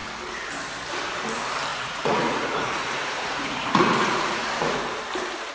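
Swimming-pool water splashing and lapping, a steady wash of noise with two sudden louder swells about two and three and a half seconds in, then a quick fade out at the very end.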